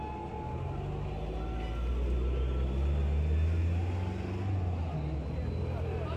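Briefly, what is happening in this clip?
A motor vehicle's engine running close by.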